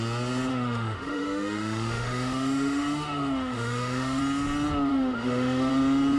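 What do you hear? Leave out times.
Beta RR50's 50cc two-stroke engine, with its rev limiter disconnected, accelerating hard.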